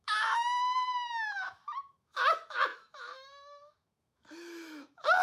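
A puppeteer's exaggerated high character voice wailing and sobbing: a long high wail that falls off at its end, a few short sobs and a thin whimper, then a lower moan and a loud cry near the end.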